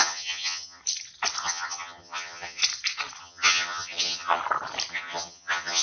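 Irregular rustling and crackling of dry fallen leaves under a walking monkey's feet.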